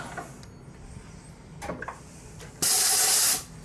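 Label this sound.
lathe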